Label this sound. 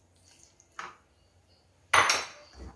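cookware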